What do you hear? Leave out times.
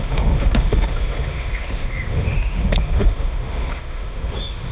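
Kayak paddling: irregular splashes and knocks of the paddle in the water over a steady low rumble.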